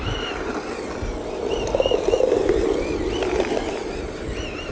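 MST RMX 2.5 brushed 1/10 RC drift car driving: the electric motor gives a thin whine that rises and falls with the throttle, over tyres scrubbing on rough asphalt, loudest about two seconds in. Wind rumbles on the microphone.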